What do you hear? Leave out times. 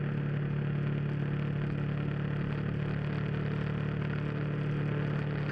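Motorcycle running at steady highway speed, its engine a steady hum under wind rush.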